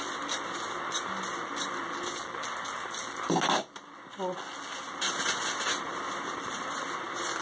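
Scissors making faint small snips through white crepe paper, with a brief loud clatter about three seconds in.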